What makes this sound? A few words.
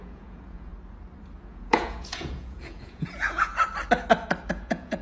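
cat toy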